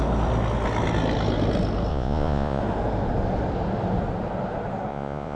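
Road traffic driving past: a loud, steady rumble of engines and tyres that eases slightly near the end.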